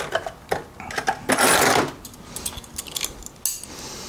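Small metal parts and hand tools clinking and rattling as they are handled on a wooden workbench, with a louder half-second scrape about halfway through and a single sharp click near the end.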